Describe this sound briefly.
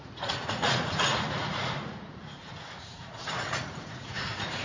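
Double-stack intermodal freight train rolling past, its wheels running and clattering on the rails.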